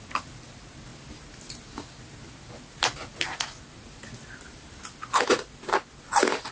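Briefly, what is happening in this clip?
Crunching and chewing of crisp dried fruit and vegetable chips: sharp crackling crunches coming in dense runs a few times, with sparser chewing between.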